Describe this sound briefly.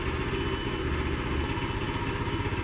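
Woodland Mills HM122 bandsaw mill running, its engine under load and its band blade cutting lengthwise along a board.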